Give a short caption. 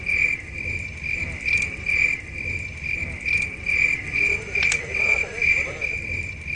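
Insect chirping.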